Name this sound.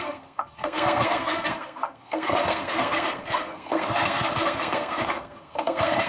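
small engine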